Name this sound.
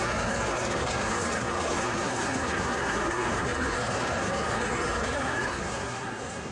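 tractor engine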